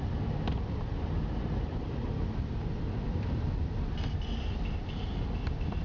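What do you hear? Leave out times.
Car driving up a paved road, heard from inside the cabin: a steady low rumble of engine and tyre noise, with a couple of light clicks.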